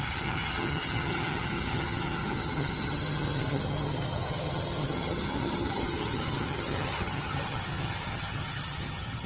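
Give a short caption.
Boeing 767 jet airliner on final approach.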